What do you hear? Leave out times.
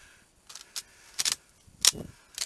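Dry marsh reeds rustling and crackling against the microphone as it moves through them, in irregular bursts of sharp clicks with soft low thumps.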